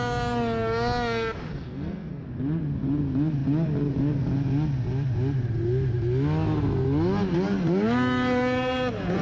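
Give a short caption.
Arctic Cat CFR 1000R snowmobile's two-stroke twin running through a loud aftermarket GGB exhaust can, revving up and down as the throttle is worked.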